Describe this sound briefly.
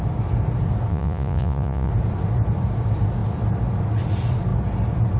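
Steady low hum inside the cabin of an ITX-Saemaeul electric multiple unit standing at a station platform.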